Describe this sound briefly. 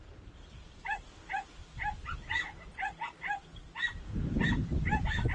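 Podenco hunting hounds yelping, short high-pitched yelps repeated in quick runs, typical of hounds giving tongue while working a rabbit's scent in the reeds.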